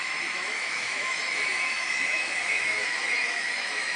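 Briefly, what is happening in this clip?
Jet engines of a taxiing Boeing 757 airliner making a steady high whine.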